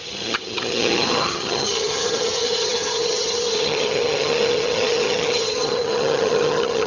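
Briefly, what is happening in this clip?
Table saw running while tapered dovetail splines are cut from a hardwood blank in a sled.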